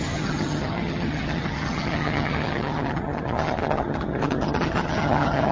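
Street traffic and rushing air heard from a moving electric scooter: a steady wash of noise, with an oncoming car growing louder over the last second or two.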